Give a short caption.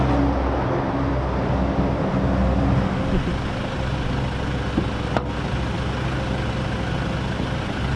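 Ford Ranger pickup's engine idling steadily, a low hum.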